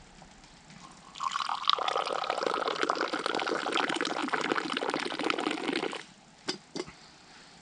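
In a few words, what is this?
pouring tea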